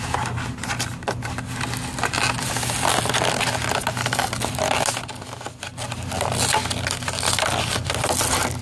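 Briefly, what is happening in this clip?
Cardboard and clear plastic blister packaging being handled and pulled apart by hand: irregular crinkling, crackling and tearing with scraping clicks as the packaging is worked off.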